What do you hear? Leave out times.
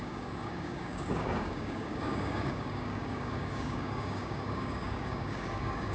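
A steady low hum and rumble.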